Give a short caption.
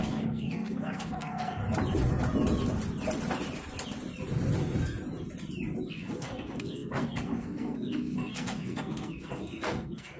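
Collared doves (puter) cooing low and drawn-out in an aviary, with wing flutters and scattered small clicks.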